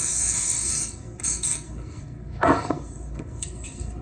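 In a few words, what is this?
aerosol spray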